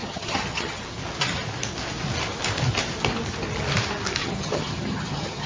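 Papers rustling and pages being turned at a meeting table, a patter of many small ticks and crackles.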